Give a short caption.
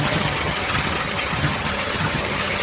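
Two wall-mounted spouts pouring steady streams of water into a small plunge pool, a constant splashing rush, with a low steady hum underneath.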